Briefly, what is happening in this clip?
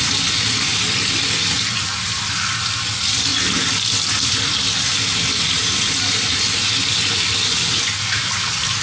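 Water running from a sink tap in a steady stream, with a few louder splashes.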